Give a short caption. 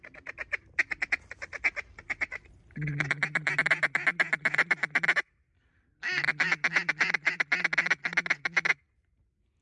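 A duck call blown to work a passing flock: three long runs of rapid feeding chatter.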